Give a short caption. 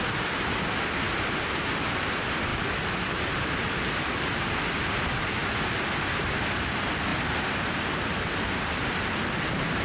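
Waterfall and stream running: a steady, unbroken rush of water.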